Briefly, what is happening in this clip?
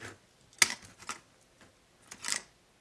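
Hands and a small screwdriver working on an HP 250 G5 laptop's plastic palmrest and touchpad assembly: irregular sharp clicks and taps of plastic and small metal parts, spaced apart with short pauses.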